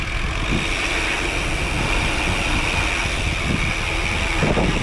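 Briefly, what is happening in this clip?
Wind buffeting the microphone on a moving bicycle, a steady low rumble mixed with tyre noise on asphalt.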